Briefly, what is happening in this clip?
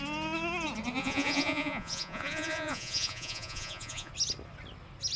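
Desi goats bleating.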